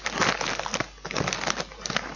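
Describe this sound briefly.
Plastic snack packet crinkling and rustling in irregular bursts as a hand rummages through it for pieces.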